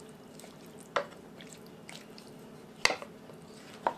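A wooden spoon stirring chunky vegetables and broth in a crock pot: quiet wet squishing, with two sharp knocks about two seconds apart, the second louder.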